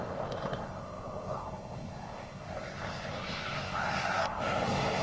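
Mk2 Ford Escort rally car's engine revving hard as it accelerates away on a gravel forest stage, its pitch climbing. The sound cuts off abruptly about four and a half seconds in.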